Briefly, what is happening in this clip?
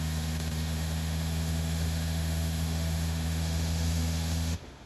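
Nine-cylinder Gnome Monosoupape rotary engine of a Fokker E.III reproduction being hand-propped into life: a few uneven firings.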